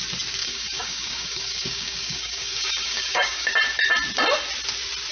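Stir-fried rice and vegetables sizzling in a hot pan. About three seconds in, a quick run of sharp, ringing clinks and scrapes as a wooden utensil scrapes sliced egg off a ceramic plate into the pan.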